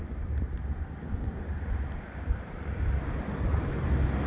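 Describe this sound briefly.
Wind rumbling on the microphone.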